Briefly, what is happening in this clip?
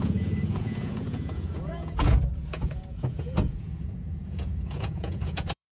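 A vehicle engine running close by.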